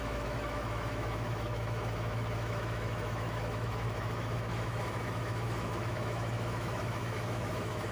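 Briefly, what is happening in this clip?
Engine of a snow-plough vehicle running steadily under way, heard from inside its cab.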